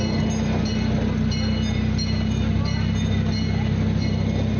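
Miniature amusement-park train running along its track: a steady low hum with a regular clicking about twice a second.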